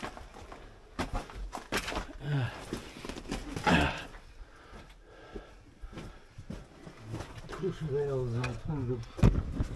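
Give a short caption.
Loose rock and gravel crunching, clattering and scraping as someone scrambles over rubble, in irregular knocks and shuffles.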